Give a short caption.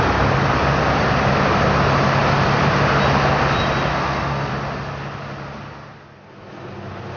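Super stock diesel pulling tractors at full throttle. The first tractor's engine fades as it pulls away.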